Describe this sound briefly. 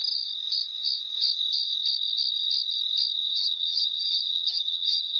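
Loud, shrill insect chirring, a steady high trill pulsing evenly.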